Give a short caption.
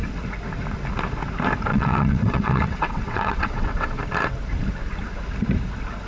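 Muffled underwater sound picked up by a submerged camera in a swimming pool.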